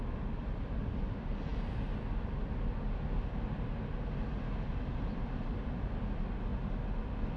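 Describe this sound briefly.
The ferry Mega Express's diesel engines and exhaust give a steady low rumble with a faint hum in it as the ship comes into harbour.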